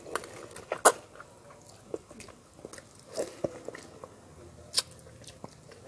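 Person eating a ripe mango, biting and chewing the fibrous flesh off the seed, with scattered sharp mouth clicks. The loudest click comes about a second in.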